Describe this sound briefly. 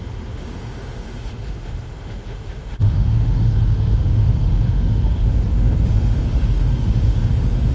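Steady low rumble of a moving car's road and engine noise, heard from inside the cabin.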